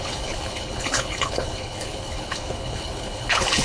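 A few scattered drips and small splashes of water, with light clicks from handling fishing line.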